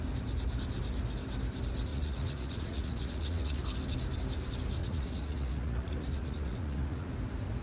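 Coloured pencil shading on art paper: quick, light back-and-forth scratching strokes that ease off about five and a half seconds in, leaving only a few faint strokes.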